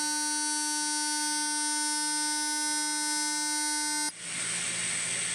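TIG welding arc of a Jetline seam welder fusion-welding stainless steel with no filler, giving a steady pitched buzz. About four seconds in the buzz cuts off abruptly as the arc goes out, and a steady hiss follows.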